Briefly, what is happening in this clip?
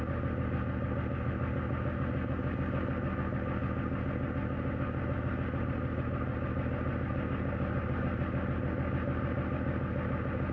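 Steady drone of a car ferry's engines, a low even hum with a constant hiss over it.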